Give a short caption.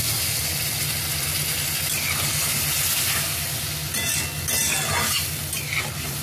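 Potato pieces frying in spiced masala paste in a non-stick wok, sizzling loudly while a spatula stirs and scrapes the pan.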